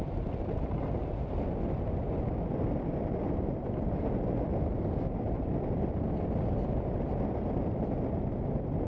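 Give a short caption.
Steady, heavy wind rush buffeting the microphone of a camera mounted on a hang glider in gliding flight.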